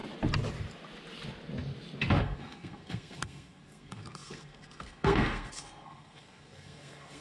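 Luggage locker doors being opened and shut: a few separate knocks and bangs, the loudest a little after four and a half seconds in.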